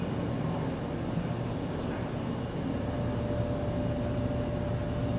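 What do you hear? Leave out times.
B&W 2000 eight-cylinder double-acting two-stroke opposed-piston diesel engine running, a steady heavy mechanical rumble.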